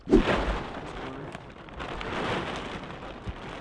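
Blue plastic tarp crinkling and rustling continuously as it is handled, starting about a third of a second in and swelling again in the middle.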